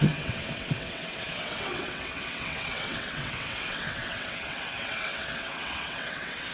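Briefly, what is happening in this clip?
Electric livestock clippers running as they trim a cow's tail hair.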